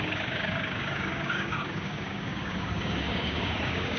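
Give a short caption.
Street traffic.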